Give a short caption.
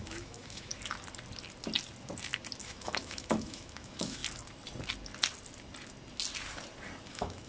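Spatula stirring flour, egg, oil and melted margarine into a dough in a bowl: faint, irregular soft scrapes and squelches with occasional light taps.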